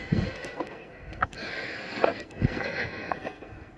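Footsteps crunching on a pebble beach: loose stones shift and grind underfoot with each step, with sharp clacks of pebbles knocking together.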